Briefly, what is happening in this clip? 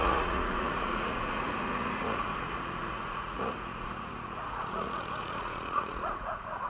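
Motorcycle engine running on the move.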